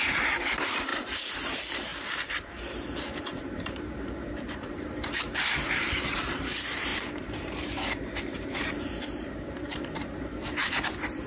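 Thick drawing-paper pages of a handbound book being turned by hand: several brief, soft paper swishes and rubs, with faint room tone between them.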